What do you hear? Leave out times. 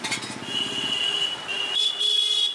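Street traffic.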